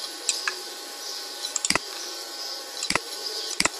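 Computer mouse clicking: three sharp single clicks, with a fainter click about half a second in, over faint steady background hiss.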